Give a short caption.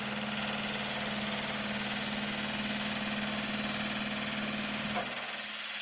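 Two-cylinder 954 cc diesel engine of a mini crawler tractor running steadily at working speed, driving a Zanon TML 115 flail mulcher that is shredding brush.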